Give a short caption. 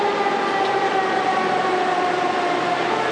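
City traffic noise.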